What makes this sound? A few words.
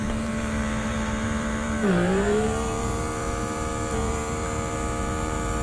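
blackhead vacuum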